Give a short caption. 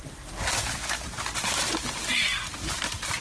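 A paper shopping bag rustling and crinkling as it is handled, in a run of irregular crackles and clicks.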